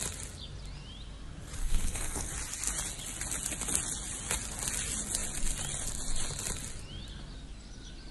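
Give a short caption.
Handling noise from a homemade toy cement mixer: light rustling and knocks as a small piece is put into its plastic drum.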